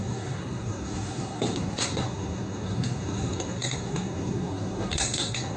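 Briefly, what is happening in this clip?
Mostly near silence, with a few faint, scattered plastic clicks and taps as a battery pack is handled and fitted onto a 12V cordless screwdriver.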